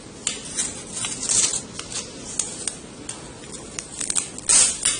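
Scissors cutting through African grey parrot feathers: faint snips and rustles, then two sharper, louder cuts near the end.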